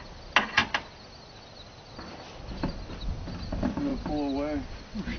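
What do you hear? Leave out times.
A few sharp knocks.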